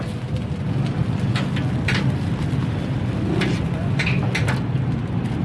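Food sizzling on a flat iron street-food griddle, with several sharp metal clinks of a spatula striking the griddle, over a steady low hum.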